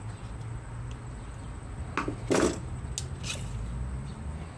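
Steel tape measure being handled: the blade is pulled out and laid along a metal block. There is a loud sharp clack about two and a half seconds in, just after a lighter click, then a couple of faint ticks.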